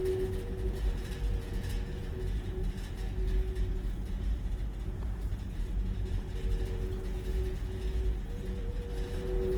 The army firing range fence singing and rattling in strong winds, Romney Marsh, UK - The army firing range fence singing and rattling in strong winds
This a desolate spot, army firing ranges on grey shingle banks that reach to the power station. There is a metal fence with occasional steel gates bearing warning signs of danger to life, noise, unexploded ordinance. Red flags fly to let you know when the ranges are being used. The wind often blows and today is strong enough to make the wire of the gate rattle and sing eerily. 24/07/2021
England, United Kingdom, 24 July 2021